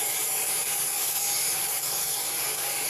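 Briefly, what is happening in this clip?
Sheep-shearing machine handpiece running steadily while its comb and cutter clip through the fleece of a black sheep: a constant motor buzz-hum under the rasp of the cutting.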